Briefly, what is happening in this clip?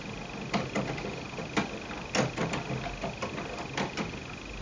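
Irregular light plastic clicks and ticks from the LEGO Icons 10318 Concorde's Technic landing-gear mechanism as the main gear legs swing down, over a faint steady high-pitched whine.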